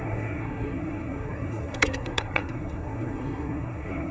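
Inside a vehicle's cabin while driving at steady speed: constant road and engine rumble with a steady hum. A quick run of about four sharp clicks comes about two seconds in.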